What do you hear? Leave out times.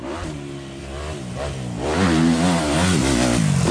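Enduro motorcycles revving hard as they ride past on a dirt course, one after another, the engine pitch climbing and dropping with each throttle burst and gear change.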